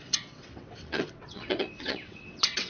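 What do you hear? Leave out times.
Irregular small clicks and scrapes of a hand tool prying a sensor wire and its plastic clips free from behind a bracket in a vehicle's front wheel well.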